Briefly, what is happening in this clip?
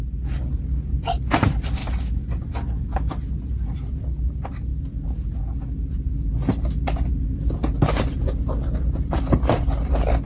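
A steady low hum.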